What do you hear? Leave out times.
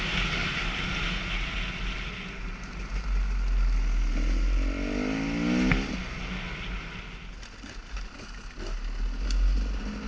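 KTM 300 XC two-stroke enduro motorcycle being ridden off-road.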